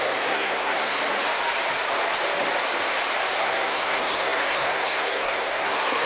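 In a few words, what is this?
swimming splashes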